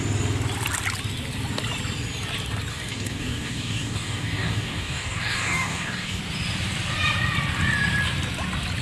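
Small waves lapping and sloshing on a stony shore, over a low steady hum.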